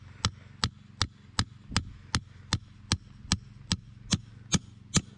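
A steel stake driven into the soil by steady hatchet blows, metal striking metal, about two and a half strikes a second. The blows stop about a second before the end. The stake is making a hole for a trap's earth anchor.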